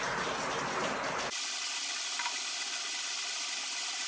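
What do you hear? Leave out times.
Steady hiss of background noise.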